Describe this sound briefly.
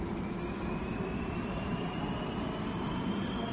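Madrid Metro series 3400 electric train pulling out and accelerating. Its traction motors whine in several tones that rise together in pitch over a steady rumble of wheels on rail.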